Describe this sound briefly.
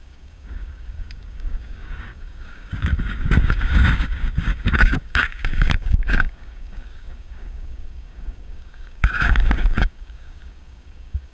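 Rustling and rubbing handling noise from gloves and clothing moving close to the microphone.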